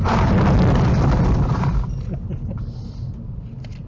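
Rally car engine running inside the cabin, with a loud rush of road and tyre noise for about the first two seconds. The noise then drops away sharply, leaving a quieter, lower engine sound as the car slows down.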